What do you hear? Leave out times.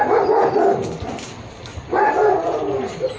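An Akita crying out in repeated short bursts of whines and yips during a mating tie.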